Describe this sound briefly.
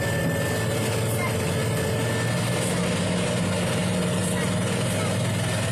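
Passenger bus engine running steadily with road noise, heard from inside the bus on winding ghat bends.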